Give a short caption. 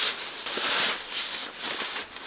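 A steady hiss.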